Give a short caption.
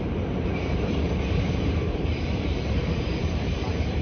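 R68 subway train running at speed, heard from inside the car: a steady rumble of wheels on rails.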